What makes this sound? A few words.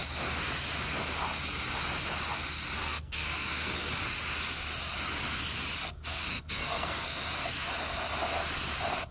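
spray gun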